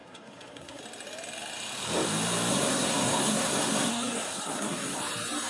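Bench grinder fitted with a coarse wire wheel switched on: its motor whine rises as the wheel spins up. About one and a half seconds in it jumps to a loud steady hum, and it runs at speed with no work against the wheel.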